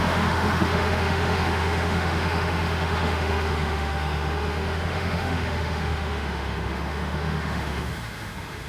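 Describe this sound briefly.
Kubota tractor's diesel engine running under load as its front blade pushes dirt, a steady low drone.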